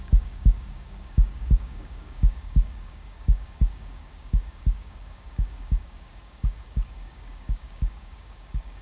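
Recorded heartbeat: slow, steady lub-dub pairs of soft low thumps, about one beat a second, growing slightly softer, over a faint low hum.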